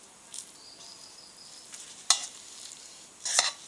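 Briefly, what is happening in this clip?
A metal spoon scrapes and taps against the inside of a large stainless steel pot while folding cooked sushi rice with its vinegar syrup. The strokes are short and irregular.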